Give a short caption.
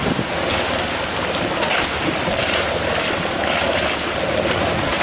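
Seaside wind buffeting the microphone over waves, with a few soft knocks.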